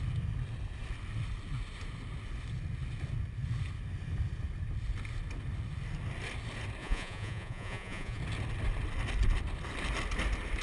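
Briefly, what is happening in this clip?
Water rushing and splashing along the hull of a 470 racing dinghy under sail, with wind buffeting the microphone.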